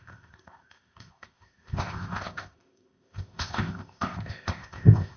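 Hand-handling noise from a Plessey PV1754X control box: its circuit board and metal chassis click, tap and knock as they are worked by hand. The clicks come in two clusters, about two seconds in and again from about three and a half seconds.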